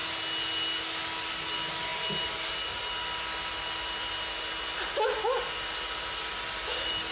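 Robot vacuum cleaner running steadily, a constant motor hum with a high whine. About five seconds in, a short pitch-bending call, the loudest moment, cuts through it.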